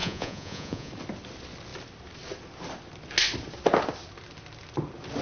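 Cloth handling as a heavy ceremonial robe is pulled off over the head: a brief swish of fabric about three and a half seconds in, with a few soft knocks and thumps around it, over steady tape hiss.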